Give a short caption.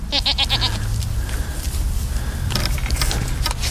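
Crinkling and rustling of a bread bag in short spells, with scattered clicks, over a steady low rumble.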